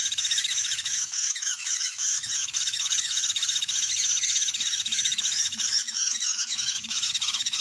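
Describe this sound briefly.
Lure recording of Sunda pygmy woodpecker calls: a dense, unbroken run of rapid, high chirping and trilling, played continuously.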